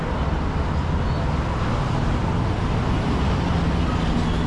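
Steady city street traffic noise: the low, continuous sound of vehicle engines and tyres on the road.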